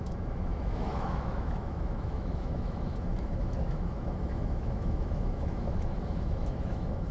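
Steady road noise of a moving vehicle heard from inside its cab: engine and tyres running on, mostly a low rumble.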